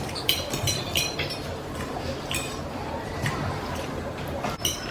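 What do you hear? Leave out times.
Close-up wet mouth sounds of a man slurping and chewing spaghetti in tomato sauce: many short smacks and sucks, with occasional fork clinks on the plate.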